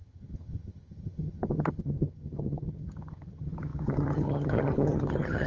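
Wind rumbling and buffeting on a phone microphone outdoors in a snowfall, with irregular knocks and a few sharp clicks about one and a half seconds in. The noise thickens and grows louder over the last two seconds.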